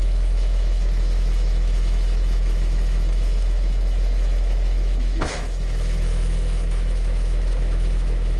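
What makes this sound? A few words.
car engine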